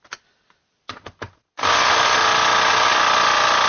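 A few light clicks as the socket is seated, then about two seconds in a Craftsman brushless cordless impact driver starts hammering steadily at full speed, trying to back out a bolt.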